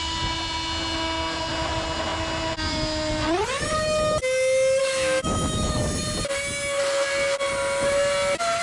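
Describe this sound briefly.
Small handheld corded power cutting tool running with a steady high whine while it cuts out a panel blank.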